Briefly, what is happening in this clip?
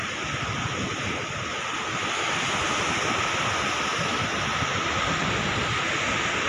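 Large waves breaking on a sandy beach, a steady rushing wash of surf, with wind buffeting the microphone.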